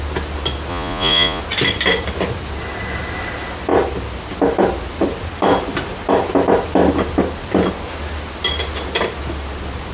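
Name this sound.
metal tools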